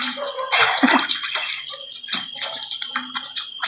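Water splashing and dripping into a steel basin as hands scoop it onto a face and rinse it, in irregular splashes with the loudest about a second in.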